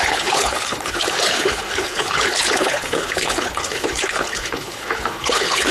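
Water in a plastic bucket sloshing and splashing in quick strokes as a wooden spoon stirs kosher salt into it, dissolving the salt to make a brine.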